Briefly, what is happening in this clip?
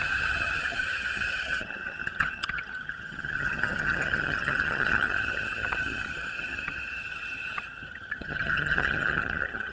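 A scuba diver breathing through a regulator underwater, heard through a GoPro's waterproof housing.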